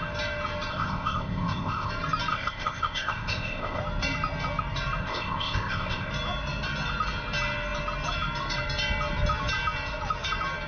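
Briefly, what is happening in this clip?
Many cowbells hung from the necks of a herd of cows ring continuously as the cattle walk past, their clanging tones overlapping into a steady jangle.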